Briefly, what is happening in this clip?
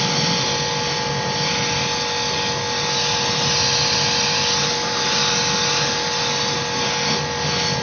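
Kärcher HD 5/15 C pressure washer's electric motor and piston pump running steadily under load, with a constant whine, while the high-pressure jet sprays the car, the test run of a freshly rebuilt pump.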